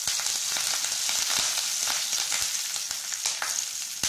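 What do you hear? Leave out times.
Ground fennel, garlic and cinnamon sizzling and crackling in hot oil in a nonstick kadai.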